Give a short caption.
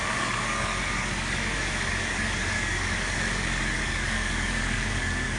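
Supercharged Audi S4 3.0 V6 running on a rolling-road dyno.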